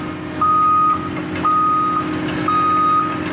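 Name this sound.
backup alarm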